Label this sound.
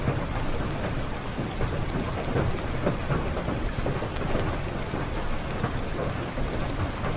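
rain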